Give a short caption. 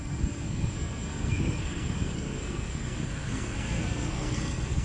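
Steady low outdoor rumble, with a thin steady high whine running through it.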